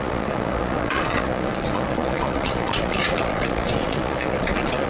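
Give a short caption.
Spatula clicking and tapping against a glass mixing bowl as hung curd is beaten.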